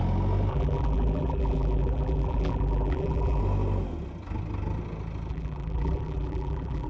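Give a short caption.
JCB backhoe loader's diesel engine running under working load, its revs rising and falling as the machine digs and pushes through mud and water.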